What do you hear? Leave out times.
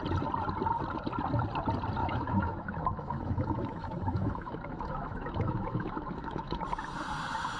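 Scuba breathing through a regulator underwater.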